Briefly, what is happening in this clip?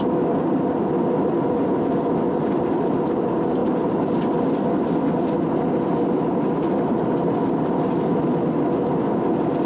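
Steady drone of an Airbus A320-family airliner's cabin in flight, heard from a window seat: jet engine and airflow noise with a steady hum.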